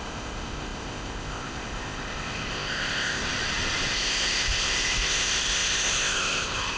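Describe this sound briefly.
Zip line trolley running along the steel cable as a rider comes in: a hiss that swells.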